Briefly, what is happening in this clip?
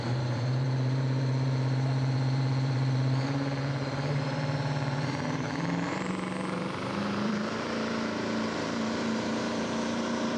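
Mack semi tractor's diesel engine making a truck pull.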